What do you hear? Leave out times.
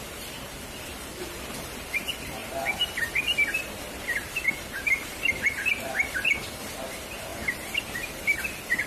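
Yellow-vented bulbul singing.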